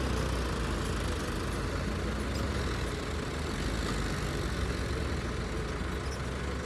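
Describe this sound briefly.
Tractor diesel engine running steadily while pulling a karah (soil-levelling scraper) across a field.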